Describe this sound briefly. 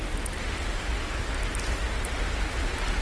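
Wind on the microphone of a camera out in a snowstorm: a steady low rumble under an even hiss, with a few faint ticks.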